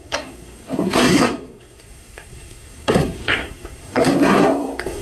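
Steel door of a 1966 Ford Bronco being moved by hand on its hinge: a sharp knock about a second in, then a few more metal clunks with short creaking rings.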